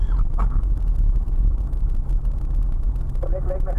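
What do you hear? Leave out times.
A car's engine and road noise heard from inside the cabin while driving: a steady low rumble with no change in pace.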